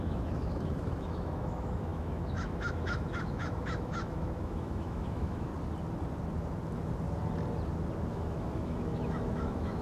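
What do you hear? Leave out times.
Residential street ambience picked up by a shotgun microphone: a steady low rumble of the street.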